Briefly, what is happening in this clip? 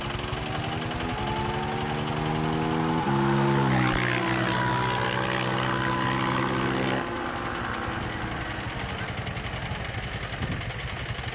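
Sport quad engines.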